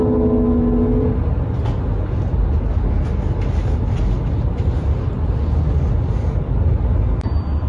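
Grand piano's final chord ringing out and dying away about one and a half seconds in, followed by a low steady room rumble with a few faint knocks.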